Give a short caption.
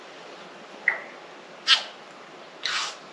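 New Zealand bellbirds calling.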